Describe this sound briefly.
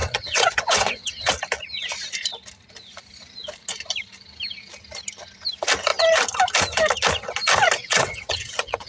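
Young grey francolins (dakhni teetar) calling in runs of short, sharp clucks and chirps.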